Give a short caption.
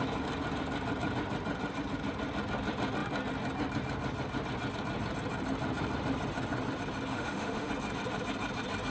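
Metal lathe running steadily, a steel shaft spinning in its chuck: an even mechanical hum with a few held pitches.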